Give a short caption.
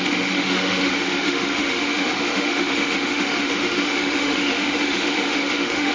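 Bajaj mixer grinder grinding green chutney (coriander, tomato, green chilies and a little water) in its steel jar. It starts with a couple of short pulses.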